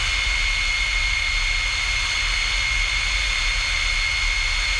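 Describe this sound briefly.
F-100 Super Sabre's J57 turbojet running steadily: a high whine over a low rumble.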